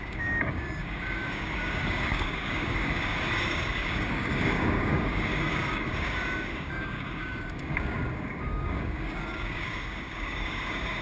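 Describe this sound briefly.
Wind rushing over the microphone in flight under a paraglider, with a flight variometer beeping in several runs of short beeps whose pitch steps up and down, the signal that the glider is climbing in lift.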